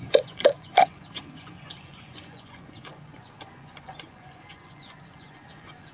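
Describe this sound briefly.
Chickens clucking.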